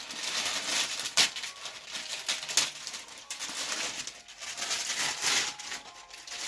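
A cardboard product box being worked open by hand, its sleeve and insert rustling and scraping as they are pulled. Two sharp clicks come about a second and a half apart.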